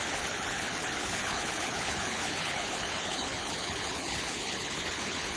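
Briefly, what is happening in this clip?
Waterfall: the steady rush of falling water.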